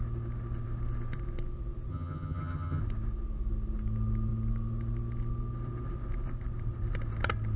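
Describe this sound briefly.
Turbocharged Audi A4 3.0L V6, heard from inside the cabin, running at low speed.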